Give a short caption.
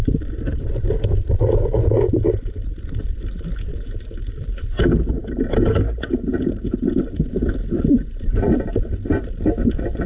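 Muffled water sounds: low gurgling and sloshing with scattered knocks and scrapes.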